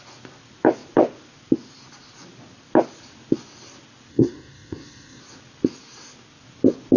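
Felt-tip marker writing numbers and symbols on a hand-held white board. It is heard as about ten short, faint taps and scratches, spaced irregularly, with near silence between strokes.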